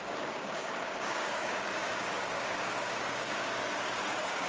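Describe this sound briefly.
Heavy diesel trucks moving slowly, engines running under a steady rushing road noise.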